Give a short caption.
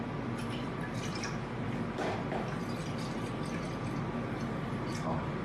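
Milk pouring from a plastic bottle into a steel pot, a faint steady liquid sound, with a few light knocks as the bottle is handled.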